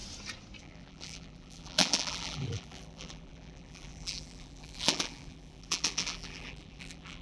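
Large kites rustling and crackling as they are handled and stood against a wall, with a few sharp crackles about two, five and six seconds in.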